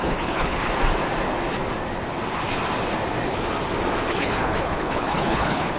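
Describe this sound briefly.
British Airways Boeing 777 on final approach with its landing gear down.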